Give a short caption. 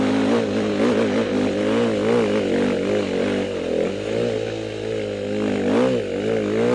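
Dirt bike engine heard from the rider's own machine.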